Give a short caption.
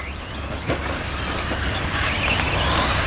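Electric 1/10-scale RC off-road cars racing on a dirt track: motor whine and tyres on dirt, getting steadily louder.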